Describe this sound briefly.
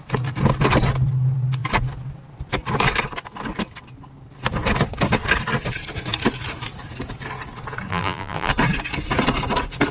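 Hands working on light-fixture wiring: irregular sharp clicks and taps with light metallic jingling as wires and small metal parts are handled.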